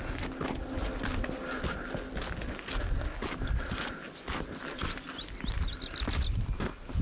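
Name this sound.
footsteps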